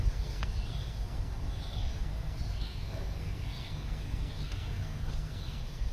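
Outdoor ambience: birds call with short falling chirps several times over a steady low rumble, with one sharp click about half a second in.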